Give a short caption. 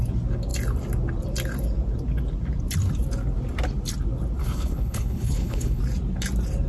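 Close-up chewing of crispy battered fried fish, with many small sharp crunches over a steady low hum.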